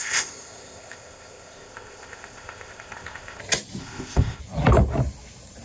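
A short blast of compressed air from an air-hose blow gun, then a low steady background with faint rapid ticking, a sharp click a little under four seconds in, and a few dull knocks around the five-second mark as the bike wheel is handled.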